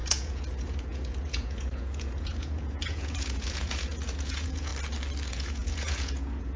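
Plastic packaging crinkling and rustling with scattered clicks, densest through the middle, over a steady low hum.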